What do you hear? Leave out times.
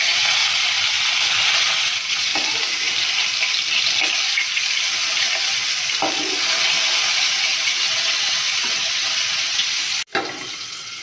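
Whole stuffed bitter gourds shallow-frying in oil in an aluminium kadai: a steady sizzle, with a few light knocks and scrapes of a metal spatula turning them.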